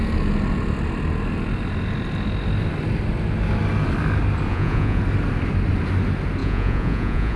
Sec., Zhongxing Rd., 五結鄉四結村 - At railroad crossing
At railroad crossing, Traffic Sound, Trains traveling through
Sony PCM D50+ Soundman OKM II